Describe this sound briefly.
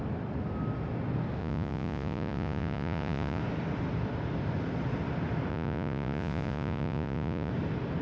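Steady outdoor rumble of distant city traffic and machinery, with wind on the microphone.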